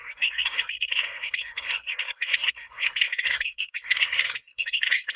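Common quail calling: a rapid, dense stream of chirping, chattering notes with a few brief pauses.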